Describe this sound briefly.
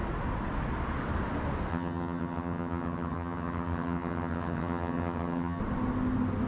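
Steady road traffic noise, a continuous wash of passing cars.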